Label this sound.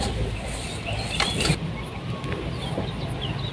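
dough kneading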